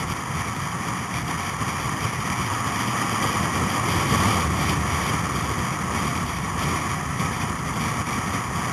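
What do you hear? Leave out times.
Steady road and wind noise of a car driving at speed, heard from inside the car.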